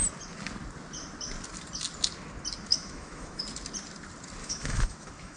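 Two brief wing flutters of small songbirds at the feeding hand, one just after the start and a louder one about four and a half seconds in, as a black-capped chickadee leaves and a tufted titmouse lands. Short, high bird chips sound on and off throughout.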